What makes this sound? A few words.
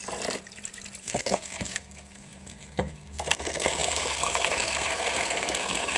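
water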